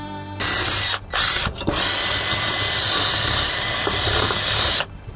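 Cordless drill spinning a wire brush wheel against a red painted cast gumball-machine body, scuffing the gloss off the finish to ready it for paint. The drill starts about half a second in, pauses twice briefly early on, then runs steadily and stops sharply near the end.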